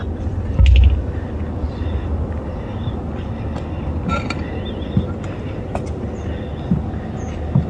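Handheld phone carried by someone walking outdoors. A low handling bump comes about a second in, then quiet open-air ambience with a few faint ticks.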